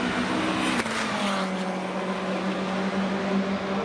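Race-tuned 2.3-litre Duratec four-cylinder engine of a Ford Focus Silhouette race car, pulling hard with its note climbing in steps. The sound changes abruptly about a second in to a steadier engine note with a falling sweep in pitch.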